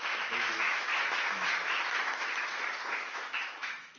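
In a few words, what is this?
applause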